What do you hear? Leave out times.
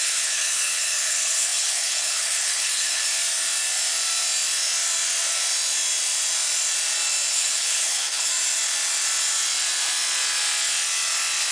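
KuangYung MRS multi-blade rip saw running and ripping timber into strips, a loud steady sawing noise.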